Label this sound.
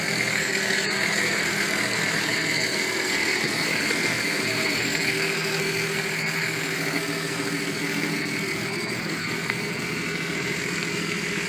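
diesel engine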